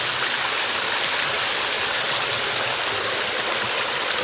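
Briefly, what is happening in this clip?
Water of the South Fork Skokomish River flowing, a steady rushing hiss.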